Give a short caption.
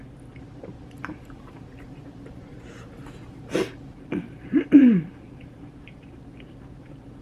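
Close-miked chewing of corn on the cob, with soft wet mouth clicks.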